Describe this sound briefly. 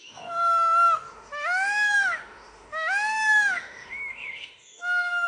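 Indian peacock (male Indian peafowl) calling over and over.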